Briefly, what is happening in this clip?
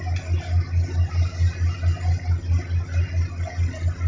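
Riverboat engine running steadily, a low throb pulsing in a fast, even beat.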